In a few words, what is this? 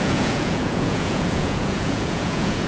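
wind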